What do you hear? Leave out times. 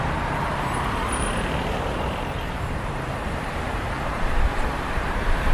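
City street traffic.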